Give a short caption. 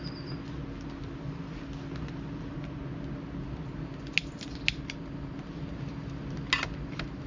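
A few sharp metal clinks of camping cookware and utensils over a steady low hum.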